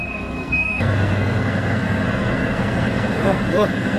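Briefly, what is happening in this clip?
Reversing alarm of a loaded mining haul truck beeping steadily as the truck backs up, over the low running of its diesel engine and the plant's machinery.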